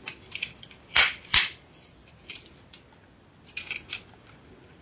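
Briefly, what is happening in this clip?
Handling noise from a plastic wall socket plate with USB ports and a rocker switch, and its packaging.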